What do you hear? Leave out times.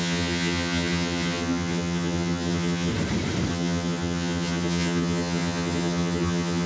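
Roller coaster train running along its track, heard from a seat on board: a steady, loud rumble and clatter of the wheels on the rails.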